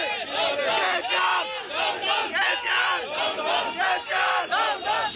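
A crowd of protesters shouting slogans together, loud, with many voices overlapping.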